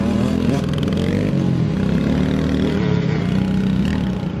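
Small youth dirt bike engines running as two bikes ride off, a steady engine note that rises and falls slightly in pitch.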